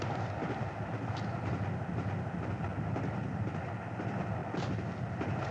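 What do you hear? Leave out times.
Steady rumble of a moving passenger train heard from inside the carriage, with a few short sharp knocks and clicks now and then.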